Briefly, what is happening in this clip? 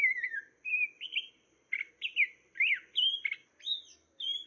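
Poksay mandarin, a laughingthrush, singing a long run of fast, varied whistled phrases with short pauses between bursts.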